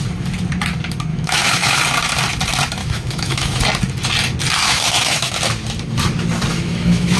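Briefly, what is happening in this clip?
Clear plastic stretch wrap around a cardboard box being crinkled and rubbed by hand.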